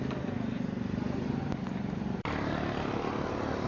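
A motor vehicle's engine running steadily close by, a low pulsing drone. The sound cuts out for an instant about two and a half seconds in and comes back with more hiss.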